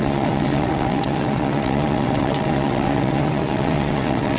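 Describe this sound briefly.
Cog railway railcar's diesel engine and rack drive running steadily, heard from inside the passenger car, a constant hum with a few faint ticks.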